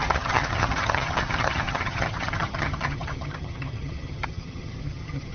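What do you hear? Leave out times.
Water with orange peels boiling hard in a small saucepan on the stove.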